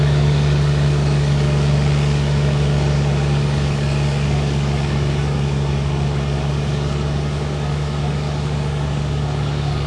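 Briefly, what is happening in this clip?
John Deere tractor's diesel engine running as it pulls through deep mud, puddling a flooded paddy field on cage wheels.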